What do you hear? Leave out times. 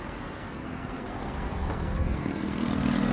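Street traffic: motor vehicles passing close by.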